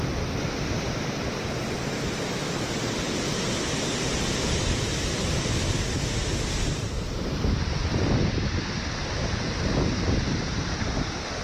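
Steady loud rush of water churning below a dam spillway, with wind buffeting the microphone; the hiss turns a little duller about seven seconds in.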